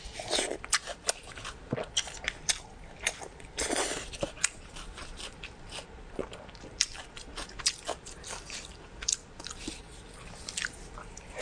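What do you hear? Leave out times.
Close-miked eating of braised spicy beef ribs: biting meat off the rib bone and chewing, a steady run of short clicky, wet mouth sounds.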